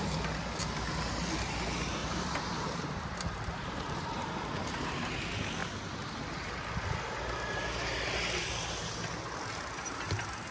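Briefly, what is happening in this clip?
A motor vehicle's engine running steadily: a low hum under outdoor background noise.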